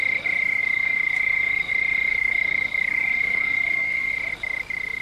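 Night ambience of one steady, high-pitched animal trill, broken only by brief gaps and fading near the end.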